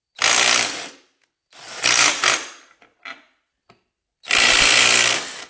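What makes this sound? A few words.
impact driver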